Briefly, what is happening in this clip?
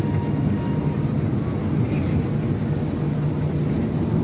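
Motor of a small ride-on Christmas train running at steady speed, a continuous low hum heard from aboard.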